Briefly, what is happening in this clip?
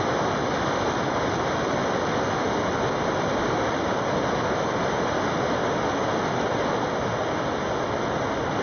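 The Falls of Dochart rushing over flat rock ledges and through rapids: a steady, even rush of water with no break.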